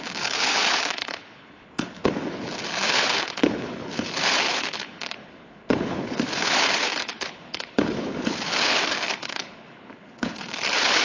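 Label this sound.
fireworks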